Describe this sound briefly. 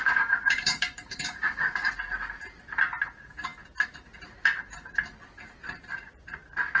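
Metal parts of a Tacx Flux trainer's tension arm and frame clinking, scraping and knocking as the arm is fitted back in and worked by hand.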